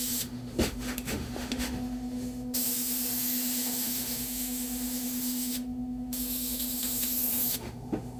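Krylon aerosol spray paint can hissing in three bursts: a short one at the start, a long one of about three seconds, then one of about a second and a half, with a few light clicks between them. A steady low hum runs underneath.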